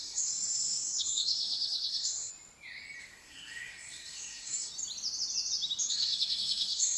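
Wild birds chirping and trilling, several calls overlapping, with quick trills of rapidly repeated notes about a second in and again near the end.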